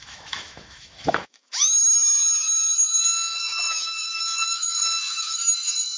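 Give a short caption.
Oscillating multi-tool cutting drywall at the corners of an access hole.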